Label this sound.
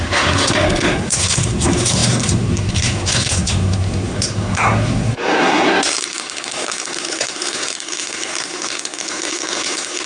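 hammer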